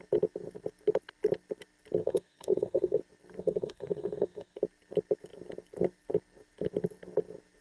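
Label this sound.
LEGO pieces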